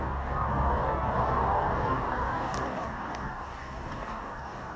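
Shallow stream water running, a steady hiss that swells and then eases, with a couple of faint clicks.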